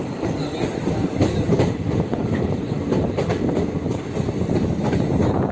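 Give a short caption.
Train running along the track, heard from aboard.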